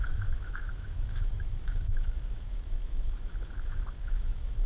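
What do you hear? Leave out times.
Kayak paddle strokes through calm creek water, with soft recurring splashes and drips as the blades dip and lift, over a steady low rumble on the kayak-mounted camera's microphone.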